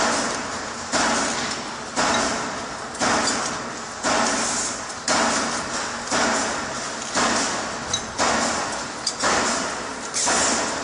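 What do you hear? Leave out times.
Fully automatic multi-station hydraulic deep-drawing press for pots cycling.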